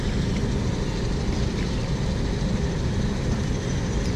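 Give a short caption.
Steady low outdoor rumble with no change in level, like distant traffic or wind on the microphone, with a few faint clicks and chirps over it.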